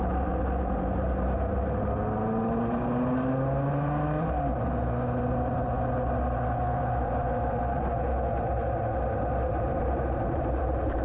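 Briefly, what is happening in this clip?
Yamaha TD1B two-stroke twin racing engine under way at speed, heard from an onboard camera.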